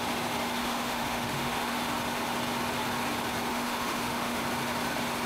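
Steady low hiss with a faint, even hum: background room tone with no distinct events.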